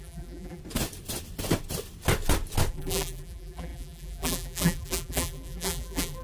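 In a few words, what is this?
broom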